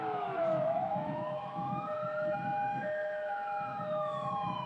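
Emergency vehicle sirens wailing as rescue units respond. One siren's pitch dips about a second in, rises slowly for about two seconds, then falls again. A second siren's steady on-off tone runs alongside, over a low rumble.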